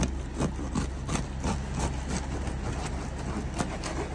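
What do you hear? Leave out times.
Serrated bread knife sawing through a crusty loaf: a quick, uneven series of short scraping, crunching strokes over a steady low hum.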